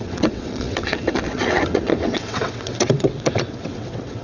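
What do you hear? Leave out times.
Small 1/4-inch ratchet with a Phillips bit clicking in rapid runs as screws are driven in to fasten a bracket, among knocks and rattles of plastic parts being handled.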